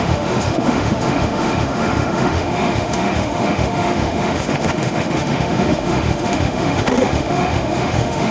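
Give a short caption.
A steady mechanical hum like an idling engine.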